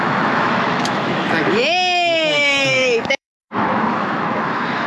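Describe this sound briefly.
A man's voice over steady outdoor background noise.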